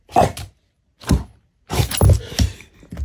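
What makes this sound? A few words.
dog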